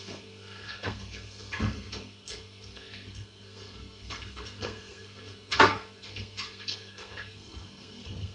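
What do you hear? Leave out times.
Kitchen cupboard door being swung and handled while a metal bar handle is offered up to it: scattered knocks and clicks.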